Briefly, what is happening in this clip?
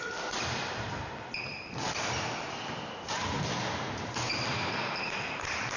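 Badminton rally: several sharp racket strikes on the shuttlecock, with shoes squeaking briefly and footsteps on the wooden court floor.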